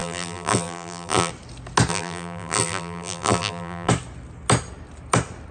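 Hatchet chopping into a limb knot on a log: about ten steady, even strikes, roughly three every two seconds.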